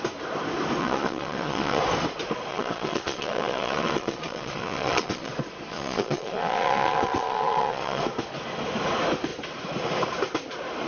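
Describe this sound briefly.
Heritage train running along the track, its wheels clicking over the rail joints under a steady rumble.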